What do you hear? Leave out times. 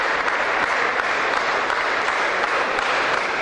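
A group of people applauding, clapping their hands steadily without a break.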